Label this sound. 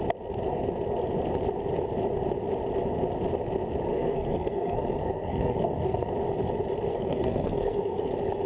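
wind noise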